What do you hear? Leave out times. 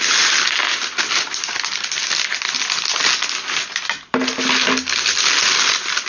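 Brown paper wrapping crinkling and rustling as it is cut with scissors and pulled open by hand.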